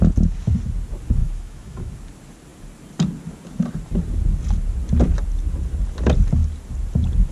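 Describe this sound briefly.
Sounds of a fishing kayak on the water: irregular knocks and bumps against the boat, over patches of low rumble.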